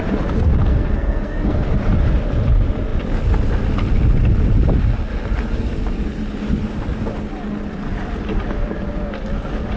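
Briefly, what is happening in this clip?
Wind buffeting the microphone of a camera on a moving mountain bike, with tyres rolling and rattling over a dirt trail.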